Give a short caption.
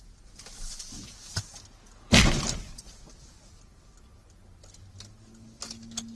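A car collision heard from inside the dashcam car.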